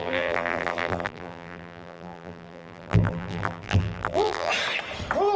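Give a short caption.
Table tennis ball struck back and forth in fast rallies: crisp ticks of the ball off the rackets and the table, in three bursts of play separated by short quiet pauses.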